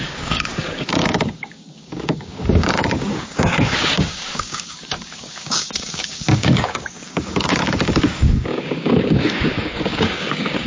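Irregular knocks, bumps and scuffs of handling on a plastic fishing kayak while a largemouth bass is landed and lifted aboard.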